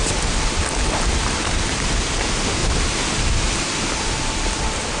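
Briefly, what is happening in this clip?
Strong gusty wind buffeting the microphone with a heavy low rumble over a steady rushing noise, with a few sharp clicks.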